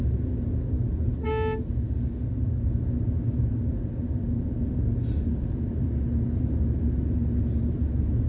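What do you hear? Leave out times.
Steady low engine and road rumble heard inside a moving car's cabin.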